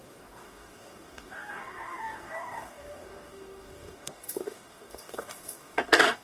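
A rooster crowing once, one drawn-out call of about a second and a half, starting about a second in. After it come light clinks, then a louder short clatter about five and a half seconds in, from a spoon and a clay spice pot knocking against an earthenware bowl as spice is tipped in.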